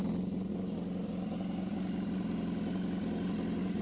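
BMW S1000RR's inline-four engine idling steadily through an Austin Racing aftermarket exhaust.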